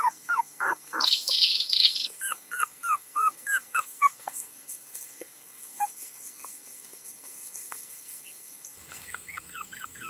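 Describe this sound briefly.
Newborn puppies whimpering.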